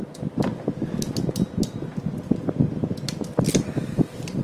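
Hand crimping tool clicking as it squeezes a blue insulated wire connector onto a tail-light wire: a run of irregular sharp clicks over the rustle of hands and wires.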